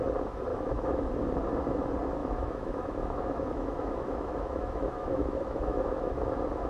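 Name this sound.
room tone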